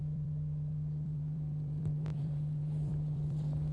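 A steady low hum at a single pitch, the background hum of an old videotape recording, with a faint click about two seconds in and a light hiss near the end.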